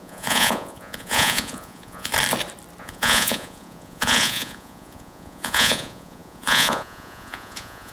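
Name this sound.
knife chopping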